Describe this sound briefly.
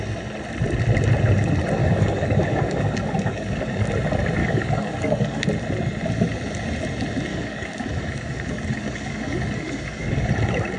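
Underwater sound on a scuba dive.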